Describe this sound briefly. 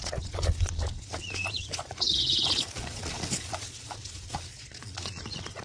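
Helmeted guineafowl pecking birdseed off the tops of wooden stumps: a dense, continuous run of small, quick beak taps on wood. A few short, high calls come now and then.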